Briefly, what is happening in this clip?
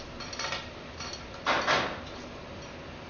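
Kitchen clatter over a steady rushing hiss: a ladle and dishes knock and clink against each other now and then.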